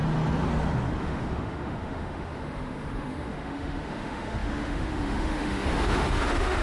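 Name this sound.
car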